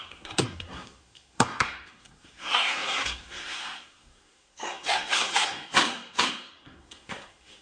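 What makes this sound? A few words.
drill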